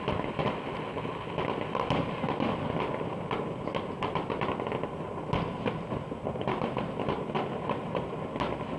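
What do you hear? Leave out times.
Fireworks display.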